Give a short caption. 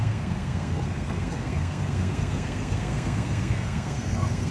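Steady low rumble of city road traffic, with no single vehicle standing out.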